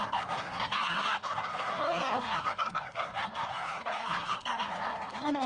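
A flock of Pilgrim geese honking and chattering continuously, many calls overlapping, with a few louder, clearer honks standing out.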